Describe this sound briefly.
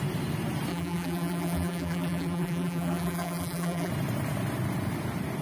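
Passenger train's last cars rolling over a level crossing.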